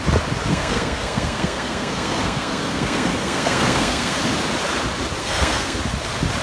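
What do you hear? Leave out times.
Sea surf breaking on the shore: waves rolling in and foam hissing, swelling in repeated surges. Wind buffets the microphone underneath.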